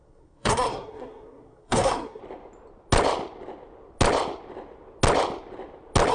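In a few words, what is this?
pistol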